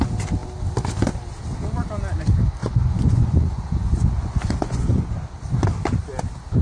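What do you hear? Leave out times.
Foam-padded sparring swords smacking against shields and bodies: an irregular run of sharp hits, over a low rumble.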